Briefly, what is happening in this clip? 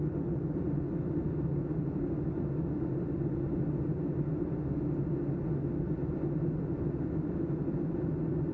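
Steady cabin drone of a Boeing 757-200 in flight, its Rolls-Royce RB211 engines and airflow heard from a window seat.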